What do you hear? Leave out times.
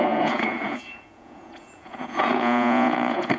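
Sony SRF-59 pocket radio's small speaker playing broadcast voices while it is tuned, the stations cutting in and out with brief gaps, static and a few gliding whistles between them. This is typical of AM reception, which the owner says comes in very well on this set.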